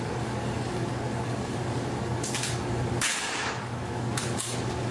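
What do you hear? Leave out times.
Sharp .22 LR rifle shots in an indoor range, over a steady ventilation hum.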